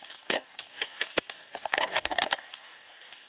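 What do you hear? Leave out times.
Airsoft gunfire: sharp, uneven cracks and clicks.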